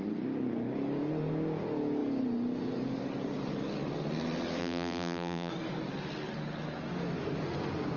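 Engines of pre-war racing cars running as they drive past, their pitch rising and falling with the revs, one car after another.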